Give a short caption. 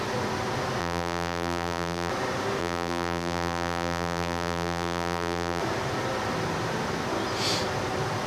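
Steady mechanical hum of room noise, like a running fan.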